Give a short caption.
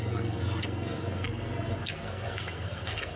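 A metal spoon clicking a few times against a paper-wrapped portion of fried rice on a hard counter as the leftover rice is scooped up.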